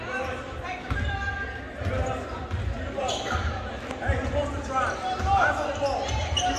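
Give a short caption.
Basketball game in a gymnasium: a ball dribbling on the hardwood floor and spectators' voices echoing in the large hall.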